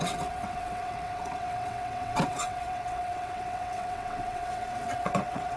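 A knife and an aluminium pan clinking and scraping as a baked flatbread on its metal tray is pried up and lifted out of the pan: a few light clicks at the start, a sharper clink about two seconds in, and another pair near the end, over a steady thin tone.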